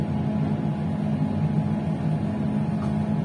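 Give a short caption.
Passenger train running steadily along the line, heard from its rear end: a constant hum over even rolling and rumbling noise.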